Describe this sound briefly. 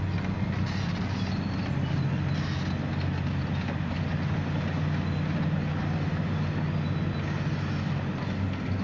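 Caterpillar 631E wheel tractor-scraper being push-loaded by a Caterpillar D10R bulldozer, their big diesel engines running hard under load, with the engine note shifting as they work and scattered metallic clanks.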